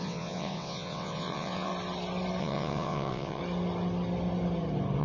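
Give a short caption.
Turbo-diesel Toyota Land Cruiser 79 with a 1HD-FTE straight-six, making a flat-out drag-strip pass.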